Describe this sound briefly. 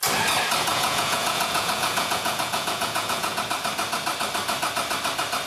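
Kubota diesel generator engine turned over by its electric starter without firing, in a fast, even pulsing rhythm, because its fuel solenoid is unplugged: a dry crank to build oil pressure before a first start.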